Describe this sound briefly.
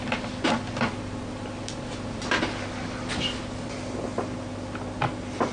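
Scattered light clicks and taps of a screwdriver working small screws out of a plastic laptop bottom case.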